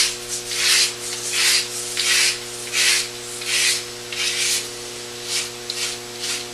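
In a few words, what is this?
razor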